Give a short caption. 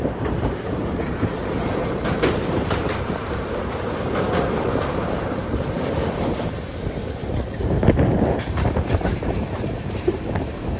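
Indian Railways passenger train running at speed, heard from an open door: a steady rumble of wheels with the clickety-clack of rail joints.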